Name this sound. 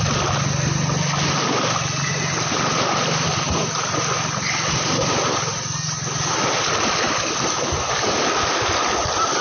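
waves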